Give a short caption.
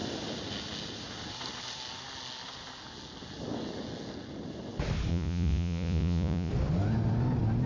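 Taiga Nomad electric snowmobile riding at speed, with heavy wind buffeting the microphone.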